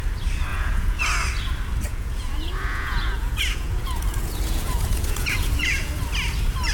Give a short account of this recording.
tallinn, oismae, housing area, ambience, birds, approaching thunderstorm